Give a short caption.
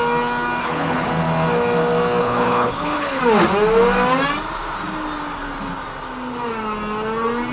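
A LongMill CNC router with a Bauer router as its spindle, running and cutting egg hollows into a wooden board.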